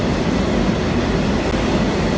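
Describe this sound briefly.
Container freight train's flat wagons rolling past steadily, a continuous noise of wheels on rail.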